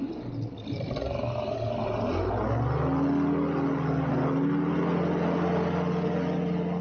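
Polini Thor 130 single-cylinder two-stroke paramotor engine and propeller dropping back to low throttle, then revving up about two seconds in and holding steady high power for the takeoff run.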